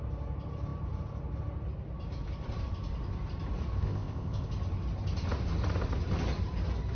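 Isuzu Erga city bus engine running under way, its low drone growing louder about a third of the way in as it gathers speed, with a rattling, hissing stretch a little past the middle.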